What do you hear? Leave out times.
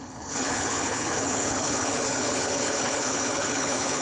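A few small clicks.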